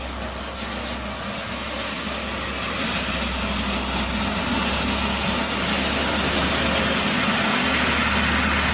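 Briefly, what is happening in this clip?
New Holland 655E backhoe loader's diesel engine running as it plows snow with its front blade, growing louder as the machine comes closer.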